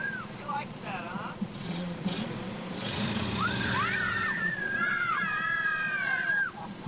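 Children shouting and squealing in high, wordless calls, one held for a second or two near the end, over the low steady sound of a car engine running.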